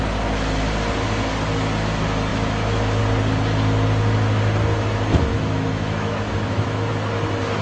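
Steady low mechanical hum with a constant drone, broken by a brief knock about five seconds in.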